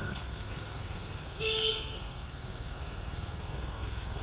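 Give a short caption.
Steady high-pitched insect chorus holding two constant pitches.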